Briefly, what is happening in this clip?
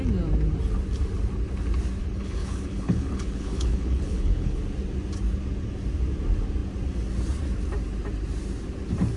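Four-wheel-drive vehicle heard from inside the cabin, engine running at low speed with tyre and road rumble as it creeps along a snow-covered road.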